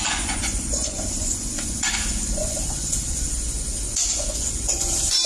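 Metal spoon clinking and scraping on a plate and pot rim as chopped vegetables are tipped into a pot of hot oil, a few sharp clicks with the loudest about four and a half seconds in, over a steady sizzle of onions frying.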